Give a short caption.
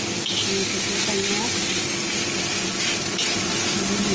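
Fried rice sizzling in a wok while a metal spatula stirs and scrapes through it, with irregular clicks of the spatula against the pan. A few louder knocks come close together late on.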